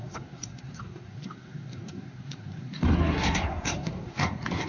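Calf feeding at a galvanised-metal creep feeder: faint clicks of barley being nosed and eaten, then about three seconds in a loud knock and rattle against the metal feeder that dies away over about a second, followed by a few lighter knocks.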